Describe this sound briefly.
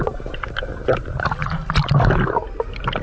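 Water churning and gurgling against an underwater camera, heard muffled through its housing, with irregular sharp knocks and clicks.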